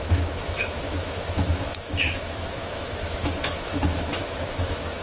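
Steady low background hum with a few light, scattered clicks and ticks, one sharper click about one and a half seconds in.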